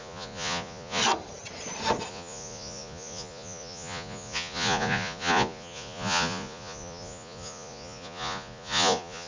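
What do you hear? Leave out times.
Irregular knocks and rubbing as a softwood board and a hand saw are handled and shifted on a workbench.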